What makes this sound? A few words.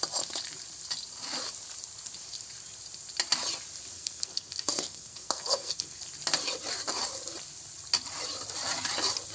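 frying food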